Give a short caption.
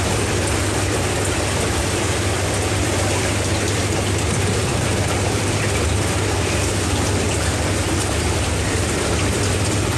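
Steady splashing water noise over a low, steady hum.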